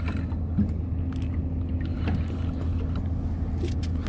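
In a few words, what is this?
boat motor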